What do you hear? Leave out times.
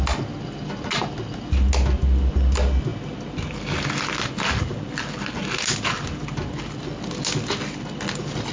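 Glittery fluffy slime made with shaving foam being squeezed and kneaded by hand: many small sharp pops and clicks.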